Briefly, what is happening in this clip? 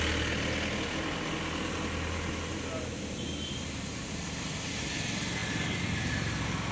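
Road traffic passing along a roadside.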